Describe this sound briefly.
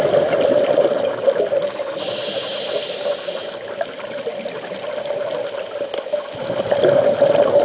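Scuba diver breathing through a regulator underwater.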